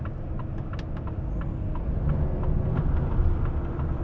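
Inside the cab of a Volvo FH460 truck driving on a wet road: steady low rumble of the engine and tyres, with scattered faint irregular ticks.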